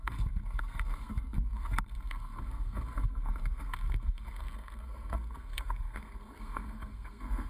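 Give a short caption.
Wind buffeting the microphone on the bowsprit of a D-One sailing dinghy under sail, with water rushing and splashing along the hull in a steady, uneven hiss.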